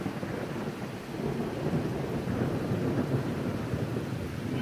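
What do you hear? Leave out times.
Heavy rain hissing steadily.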